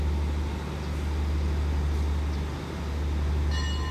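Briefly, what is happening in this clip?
A standing diesel passenger train's engine idling.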